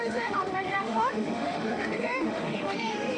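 Dense crowd chattering at close range, many voices talking over one another.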